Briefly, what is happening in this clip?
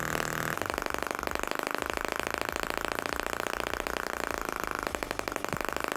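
Miniature horizontal two-cylinder model engine running at a fast, steady rapid putter.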